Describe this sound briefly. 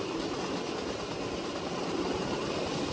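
Vélorail rail bike's steel wheels rolling along the rails, a steady rumble and rattle made hollow by the railway tunnel around it.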